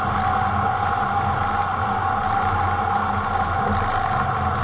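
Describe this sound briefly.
Steady rush of airflow over an Icaro RX2 hang glider in flight, heard as wind on a microphone mounted on the wing.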